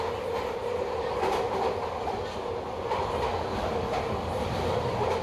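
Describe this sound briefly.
London Underground Victoria line train (2009 Stock) running at speed through a tunnel, heard from inside the carriage: a loud, steady rumble and roar of wheels on rail, with occasional faint clicks.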